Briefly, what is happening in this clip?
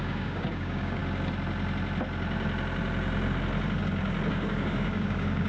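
Compact excavator's diesel engine running at a steady speed.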